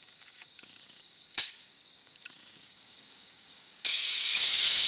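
Crickets chirping steadily in a fast pulsing trill, with one sharp click about one and a half seconds in. Near the end a loud hiss of noise starts suddenly and drowns them out.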